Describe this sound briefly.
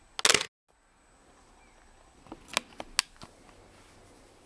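Handling noise on the camera's microphone.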